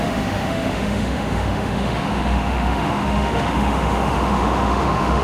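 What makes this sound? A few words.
tractor engine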